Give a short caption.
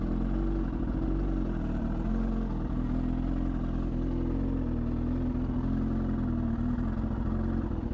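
Suzuki GSX-R1000 K8's inline-four engine running steadily while the motorcycle is ridden.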